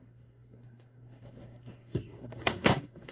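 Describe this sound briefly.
A cardboard shipping box being worked open by hand.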